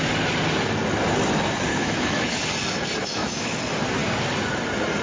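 V/Line VLocity diesel railcar set passing close by: a steady, loud rush of wheels on rail and running gear, with a few wheel clicks over the rails about three seconds in as the last car goes by.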